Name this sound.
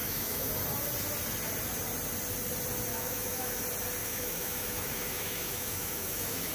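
laser cutting machine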